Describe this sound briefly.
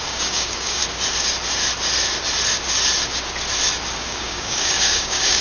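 Coarse steel wool scrubbed back and forth over an aluminium Triumph T120 motorcycle piston, a scratchy rubbing of repeated strokes that buffs the carbon off after oven cleaner.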